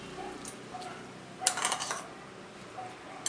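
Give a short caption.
A spoon scraping and clinking against a plate as fried chopped vegetables are pushed off it into a glass bowl of beaten egg, in several short bursts.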